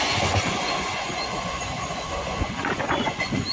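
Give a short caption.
Passenger train coaches rolling past at speed, wheels clattering over the rail joints.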